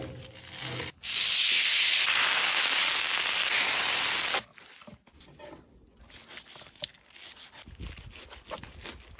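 Tomahawk steak sizzling on a hot grill grate, a loud even hiss lasting about three seconds that cuts off suddenly. Then faint scrapes and taps of a knife working the steak on a wooden cutting board.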